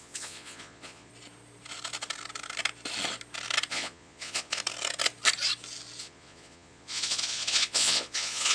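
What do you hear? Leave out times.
Printed paper strips being handled, torn and cut with scissors.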